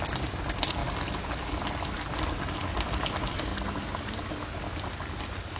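Fish curry bubbling steadily in a small wok, with many small pops, as tamarind water is poured in from a bowl.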